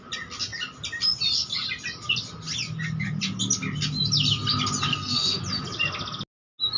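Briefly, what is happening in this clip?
Oriental magpie-robin singing almost without pause in rapid, varied phrases and trills, full of mimicked notes.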